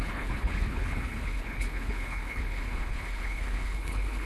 Fugang, Yangmei, Taoyuan County - Small Town
Small Town, Traffic Noise, Aircraft flying through, Distant thunder hit, Train traveling through, Sony PCM D50+ Soundman OKM II